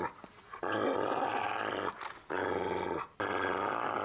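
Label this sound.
dog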